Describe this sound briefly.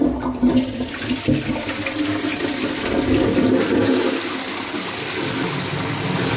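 Armitage Shanks Magnia toilet with a high-level Twyfords Classic cistern flushing.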